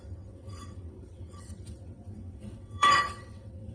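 A small stainless-steel bowl clinks once, sharply, about three seconds in, with a brief metallic ring that fades quickly, as it knocks against a bowl while ingredients are tipped out. A few faint, lighter clinks come before it.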